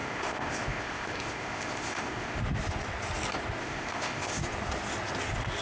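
Cardstock pieces being picked up, handled and set down on a craft work mat: light paper rustles and scattered taps, with a few soft thumps.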